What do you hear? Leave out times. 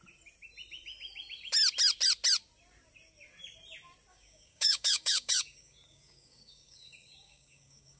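Rose-ringed parakeets (Indian ringnecks) calling, with a young bird begging.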